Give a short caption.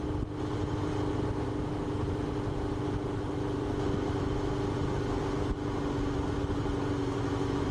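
Suzuki GSX-R1000's inline-four engine running at steady part-throttle cruising revs, heard from on the bike.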